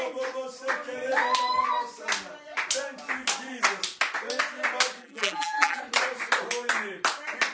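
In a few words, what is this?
clapping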